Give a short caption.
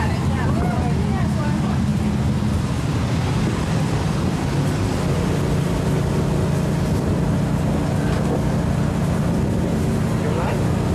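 Engine of an open-sided park tour bus running as it drives, a steady low drone whose pitch shifts up and down a few times. Voices of passengers are heard over it now and then.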